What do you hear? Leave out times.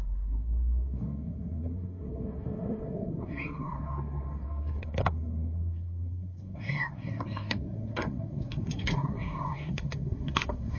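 Kitten growling at its food bowl in a low, continuous rumble, broken by a few short, high, wavering cries, with scattered sharp clicks. This is food-guarding: the growl rises as a hand reaches toward its kibble.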